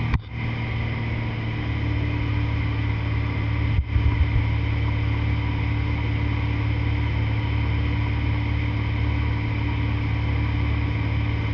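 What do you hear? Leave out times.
Steady drone of a small single-engine plane's piston engine and propeller, heard inside the cabin in flight.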